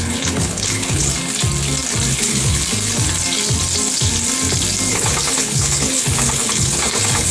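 Butter melting and sizzling in hot olive oil in a stainless steel skillet, stirred with a silicone spatula.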